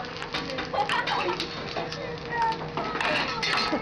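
Metal utensils clinking and tapping on a hibachi steel griddle in quick, irregular clicks, over the chatter of diners.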